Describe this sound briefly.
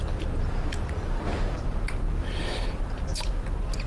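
Close-miked chewing of steamed chicken eaten by hand, with many scattered sharp wet mouth clicks and lip smacks.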